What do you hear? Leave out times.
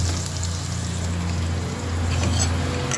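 Sliced onions sizzling in hot oil in an aluminium kadai, a slotted metal spatula scraping and tapping the pan as they are stirred, over a steady low hum.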